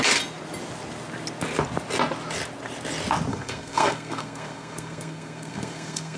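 A knife cutting into a watermelon on a cutting board, giving a few scattered knocks and clicks of kitchen work. A brief louder clatter comes right at the start.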